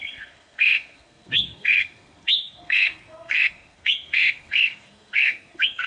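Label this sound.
songbird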